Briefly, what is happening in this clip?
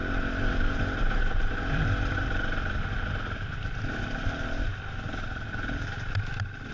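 Enduro motorcycle engine running under constantly changing throttle, heard close up from on the bike as it rides a bumpy dirt trail, with sharp knocks and clatter from the bike jolting over the ground.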